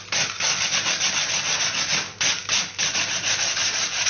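Hand sanding: a sanding pad rubbed back and forth in quick strokes along the edge of a computer case panel, a rasping hiss that breaks off briefly between strokes, over a steady low hum.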